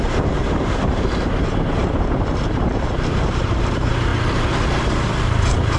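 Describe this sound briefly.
Honda Super Cub C125's air-cooled 125 cc single-cylinder four-stroke engine running steadily while riding, with road noise.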